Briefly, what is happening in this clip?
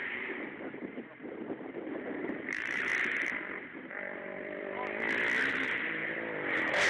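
Motocross dirt bike engines revving on a track, rising and falling repeatedly as the bikes accelerate and ease off. Several short rushing bursts of noise cut in over the engines.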